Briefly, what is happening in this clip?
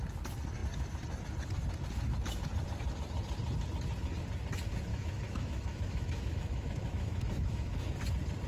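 Several antique stationary gas engines running together: a steady low chugging, with sharp exhaust pops at uneven intervals throughout.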